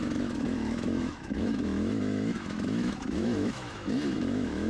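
KTM 300XC-W's single-cylinder two-stroke dirt bike engine running steadily, then revving up and down over and over as the throttle is worked, its pitch rising and falling about once a second.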